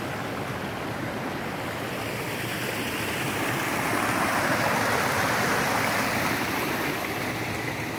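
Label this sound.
stream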